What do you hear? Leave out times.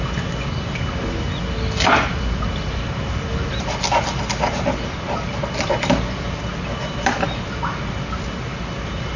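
A knife filleting a bass on a plastic cutting board.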